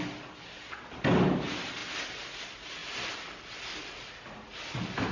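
Crumpled brown packing paper crinkling and rustling as it is unwrapped from a small box of nails, with one loud, sharp crackle a little over a second in.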